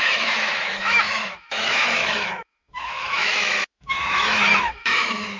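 Vulture giving harsh, hoarse hissing calls: five noisy hisses of about one to two seconds each, separated by short silent gaps.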